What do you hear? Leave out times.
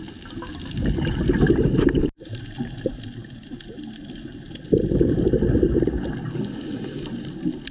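Scuba diver breathing through a regulator underwater.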